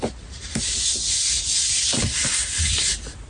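A long, soft, hissing inhale through the nose, lasting about two and a half seconds, as a new hardcover book is held against the face and smelled.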